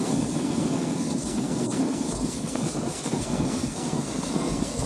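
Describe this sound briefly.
Snowboard sliding and scraping over groomed snow, with wind rushing over the camera microphone. The noise is steady and loud, and eases off briefly a few times along the way.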